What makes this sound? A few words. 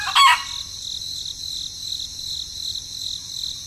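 rooster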